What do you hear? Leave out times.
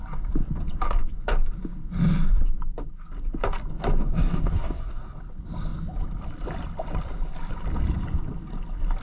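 Wind buffeting the microphone and water slapping against a fibreglass boat hull, with repeated knocks and clunks from the fish-box lid and from moving about the deck.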